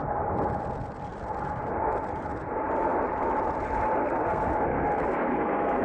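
Blue Impulse Kawasaki T-4 jet trainer flying past, its turbofan roar growing steadily louder over a few seconds. A high whine rides on the roar and slowly drops in pitch as the jet goes by.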